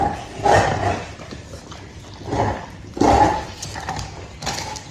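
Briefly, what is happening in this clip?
German Shorthaired Pointer licking and chomping frozen ice cream in a stainless steel bowl.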